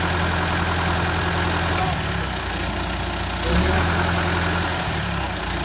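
John Deere 450H crawler dozer's diesel engine running at idle. Twice it swells louder with a deeper note for about two seconds: once at the start and again from a little before four seconds in.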